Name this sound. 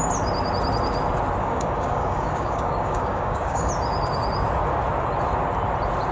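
songbird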